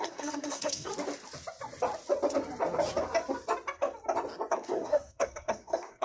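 Desi aseel chickens clucking in a run of short, quick notes, several a second, with sharp clicks mixed in.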